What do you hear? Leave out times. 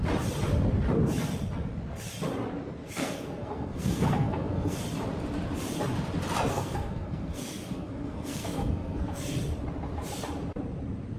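A hoist lifting a heavy log out of a shipping container.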